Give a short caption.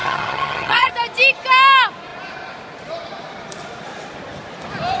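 Hubbub of crowd chatter in a large hall.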